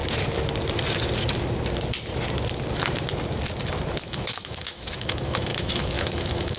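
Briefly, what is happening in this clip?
Newly lit campfire of birch bark, fat wood and small dry sticks burning, with frequent sharp pops and crackles over a steady hiss of flame.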